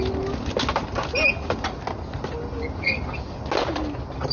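Two sharp knocks, a fainter one about a second in and a louder one near the end, with short faint children's voices between.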